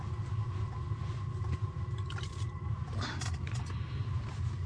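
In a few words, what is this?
fishing line handling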